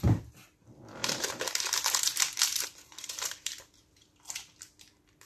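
Plastic snack-bar wrapper crinkling as it is handled, in irregular crackly bursts that are densest from about a half to two and a half seconds in, then thin out to a few scattered crackles.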